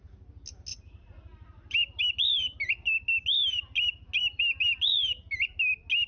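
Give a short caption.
Orange-headed thrush singing: short bursts of rapid, varied high-pitched phrases.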